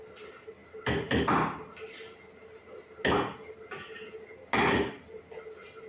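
Spatula and Thermomix steel mixing bowl knocking, four sharp knocks over several seconds as the last of the whipped egg whites is knocked out of the tilted bowl.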